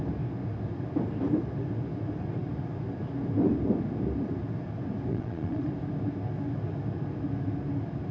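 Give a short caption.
Cabin sound of a ScotRail Class 385 electric multiple unit running along the line as it slows for a station: a steady rumble of wheels on rail.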